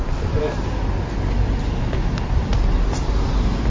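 Steady street noise: a low rumble of road traffic.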